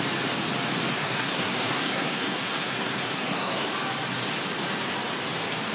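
Steady rain falling, an even hiss with no distinct drops or other events standing out.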